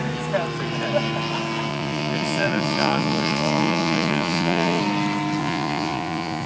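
Gasoline engine of a radio-controlled Pitts Special model biplane in flight, a steady drone whose pitch drifts slightly.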